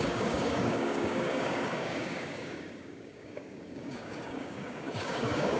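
Small sea waves breaking and washing up a sandy beach, a steady hiss of surf. It eases off around the middle and swells again with the next wave near the end.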